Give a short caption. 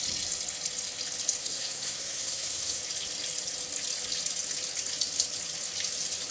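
Midea top-loading washing machine filling with water: a stream pours from the inlet into the tub with a steady splashing rush. A faint steady hum runs underneath.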